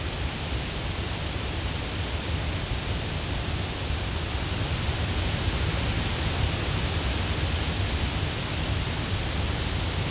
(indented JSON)
{
  "title": "Former rail line, Jindřichovice pod Smrkem, Czechia - wind in the forest trees",
  "date": "2017-08-06 15:00:00",
  "description": "A mixed forest offers a slightly varied 'white noise' sound in the wind. Tascam DR-100 with primos.",
  "latitude": "50.96",
  "longitude": "15.28",
  "altitude": "418",
  "timezone": "Europe/Prague"
}